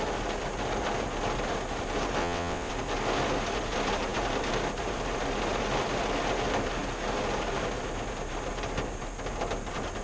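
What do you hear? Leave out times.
Steady rain falling on the roof and windshield of a 1974 Valiant, heard from inside the closed cabin.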